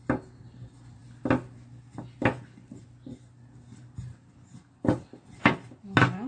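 Small wooden rolling pin rolling out a round of bun dough on a silicone mat, knocking sharply against the table about six times at irregular intervals.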